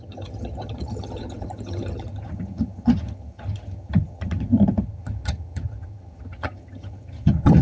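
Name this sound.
fuel pouring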